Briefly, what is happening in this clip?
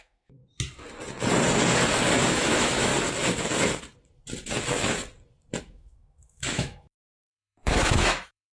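Homemade pyrotechnic strobe composition burning in a dish.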